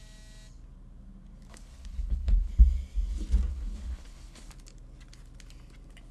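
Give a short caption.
Handling noise from a PinePhone Pro in its keyboard case being moved about and picked up.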